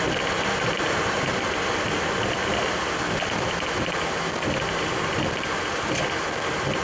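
Airliner cockpit noise during the landing rollout: a steady rushing hiss, with light thumps about once a second as the wheels roll along the runway centreline.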